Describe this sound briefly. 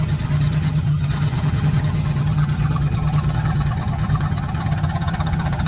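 Renault Espace four-cylinder engine, turbocharged and fed by a carburettor, catching and running steadily at a fast idle on its first start after a rebuild. It still needs adjusting: the owner traces its lean running to a big air leak from two brake-servo hoses left unconnected.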